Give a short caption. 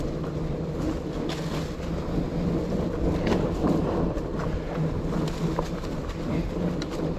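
Mountain bike rolling over a leaf-covered dirt trail: a steady rush of tyre and trail noise, crunching leaves, and frequent small clicks and rattles from bumps.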